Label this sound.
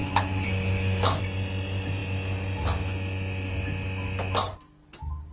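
electrical hum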